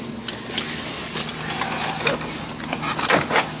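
Pickup truck engine running with a low, steady hum, heard from inside the cab, with a couple of brief knocks near the end.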